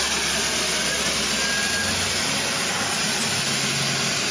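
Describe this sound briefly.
Steady, loud rushing hiss of special-effects machines at work, blasting out rose petals and jets of white smoke.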